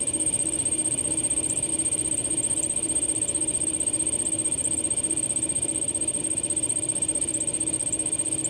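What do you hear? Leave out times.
Small-hole EDM drilling machine burning through stainless steel with a fine tube electrode: a steady high-pitched whine from the spark machining over the machine's steady hum.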